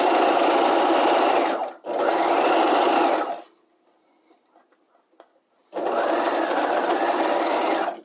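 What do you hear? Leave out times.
Sewing machine stitching darts in four short runs, each speeding up and slowing down again.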